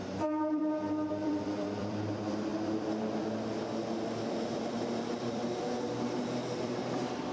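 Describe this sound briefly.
Heritage Red Set electric train F1 running into an underground station, its rumble growing louder as it approaches.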